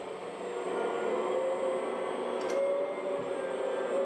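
Hydraulic pump of a Huina 1/14 Kabolite K970 RC excavator running steadily as the boom lifts. Its whine rises a little in pitch as the arm takes the load, with a small click partway through.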